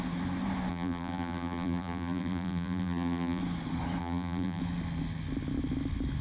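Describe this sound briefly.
KTM Freeride 350's single-cylinder four-stroke engine running under way on a rough dirt trail.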